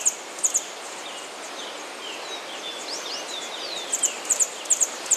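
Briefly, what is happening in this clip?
Steady wash of Atlantic surf under a dawn chorus of birds giving many short chirps.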